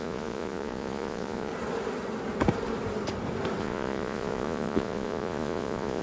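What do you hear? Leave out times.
Honeybees humming steadily around an opened nucleus hive, faint.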